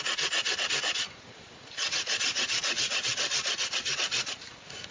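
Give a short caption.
A hand saw cutting through a thin wooden branch with quick back-and-forth strokes, in four bursts with short pauses between them.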